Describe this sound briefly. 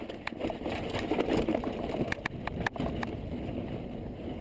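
Kona Process 134 full-suspension mountain bike running fast down a dirt singletrack: a steady rush of tyre and air noise, with clicks and rattles from the bike over bumps.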